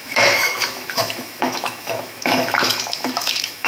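Metal ladle stirring thick mutton curry in a pressure cooker. A sharp clink of ladle on pot comes about a third of a second in, then scattered softer scrapes and wet squelches.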